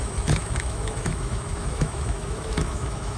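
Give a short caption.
Bicycle rolling along a concrete path: a low rumble of tyres and wind on the microphone, with irregular clicks and rattles from the bike and a steady high whine.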